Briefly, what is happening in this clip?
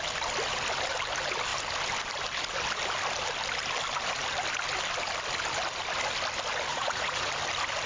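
Steady rush of flowing water, like a stream, even and unchanging.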